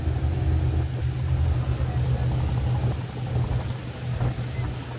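Wooden abra's inboard diesel engine running steadily, heard from on board as a deep, even drone. It gets a little quieter about three seconds in.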